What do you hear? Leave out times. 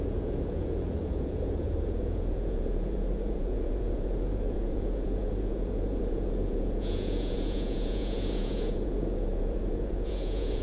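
DeVilbiss gravity-feed spray gun hissing as it sprays primer onto car body panels.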